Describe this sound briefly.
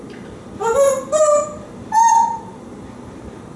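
African grey parrot vocalising.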